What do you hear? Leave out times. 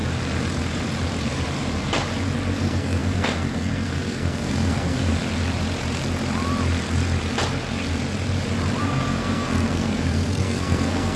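A pack of quarter midget race cars with small Honda single-cylinder engines running together at racing speed around a short oval, a steady mixed engine drone. Faint ticks come now and then over it.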